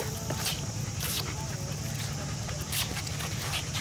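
A handful of footsteps scuffing on concrete, short sharp scrapes at uneven intervals, over a faint steady low hum.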